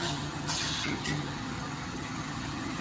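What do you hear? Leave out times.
Automatic L-type sealer and shrink-wrap tunnel running: a steady hum of motors and fan.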